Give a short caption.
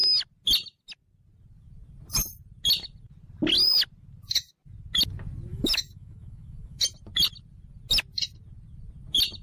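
Buff-banded rail calling, from a looped bird-lure recording.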